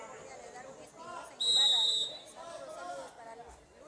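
A short, shrill referee's whistle blast, about two-thirds of a second long, about one and a half seconds in. It is heard over the chatter of spectators around the court.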